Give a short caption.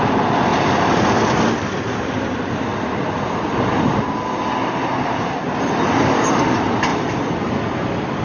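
Fire engine responding through traffic.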